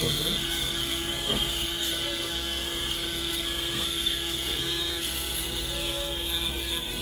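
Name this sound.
hair trimmer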